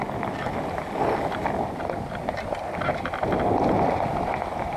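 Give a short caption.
Enduro mountain bike riding down a dry dirt trail, heard from a camera on the bike: steady tyre and trail noise with frequent rattling clicks and knocks, and wind on the microphone.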